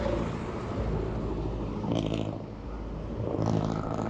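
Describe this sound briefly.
Wind noise on a road cyclist's camera microphone during a fast downhill descent, a steady low rumble, with motor vehicle engines running close by.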